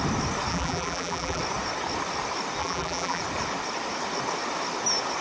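Outdoor ambience that cuts in abruptly just after the start: insects chirping in an even, high pulsing trill over a low, steady rumble.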